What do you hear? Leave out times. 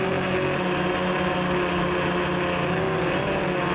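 DJI Phantom quadcopter's motors and propellers whining steadily, heard close up from the camera mounted on the drone; the pitch dips and rises several times as the motors change speed.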